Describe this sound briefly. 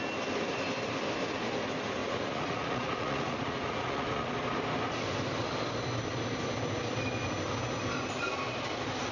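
Instant-noodle production line running.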